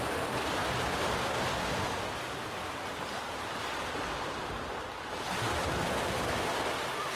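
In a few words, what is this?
ocean waves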